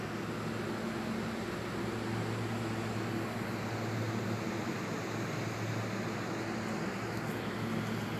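Ripening chamber's cooling unit running: a steady rush of fan air with a constant low hum underneath.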